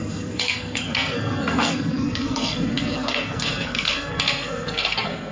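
Steel ladle clinking and scraping against metal cookware while stirring, a string of short sharp clicks.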